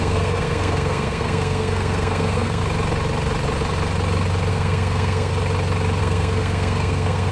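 Toyota Hilux Surf engine running steadily at low speed on a rough track, with tyre noise from loose stones under the wheels.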